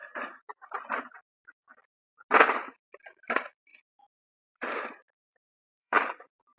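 Metal shopping cart rattling and clattering in short, irregular bursts as it is pushed, the loudest clatter a little under two and a half seconds in.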